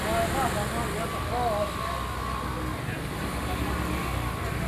Chángshēng St, New Taipei City - SoundWalk, Traditional markets